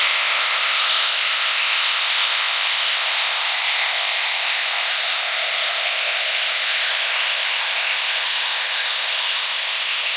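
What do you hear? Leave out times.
Turbocharged diesel engine of a Case International light pro stock pulling tractor running flat out under load as it drags the weight sled, a steady loud engine noise.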